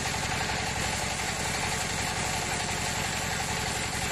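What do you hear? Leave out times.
Band sawmill running steadily, its blade cutting lengthwise through a large teak log.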